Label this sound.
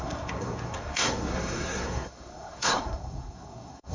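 emblem clips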